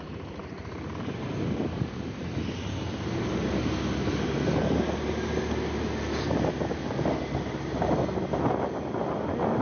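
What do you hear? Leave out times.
Small motorcycle engine running while riding along a road, with road and wind noise.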